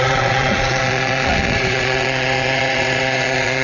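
Century 800-size gas-powered RC helicopter's small gasoline engine running at a steady, constant speed: an even, unchanging drone.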